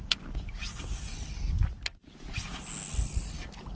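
Baitcasting reel cranked in during a lure retrieve: two spells of about a second each of soft whirring hiss, the second with a thin high whine, set between a few sharp clicks and low bumps from handling the rod.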